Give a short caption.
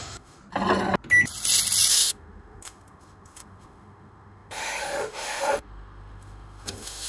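A string of short cooking sounds cut one after another.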